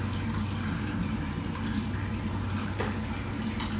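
Steady low hum and trickling water of a running reef aquarium's pumps and filtration, with a couple of faint drip-like ticks near the end.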